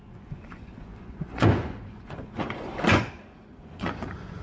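Steel tool chest drawers being slid shut and pulled open on their runners: two loud clunks about a second and a half apart.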